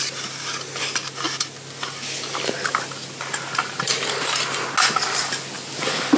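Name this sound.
plastic toy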